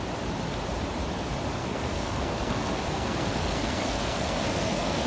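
Reservoir spillway overflowing, a steady rush of water that grows gradually louder.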